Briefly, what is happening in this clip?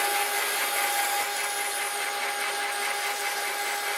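Metal lathe running steadily with a constant tone while a hand-held diamond hone is pressed against the spinning workpiece, adding a high hiss for most of the time.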